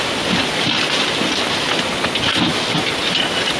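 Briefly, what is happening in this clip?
Rabbits shuffling and nibbling in straw and fresh-cut grass: irregular soft rustles and small crackles.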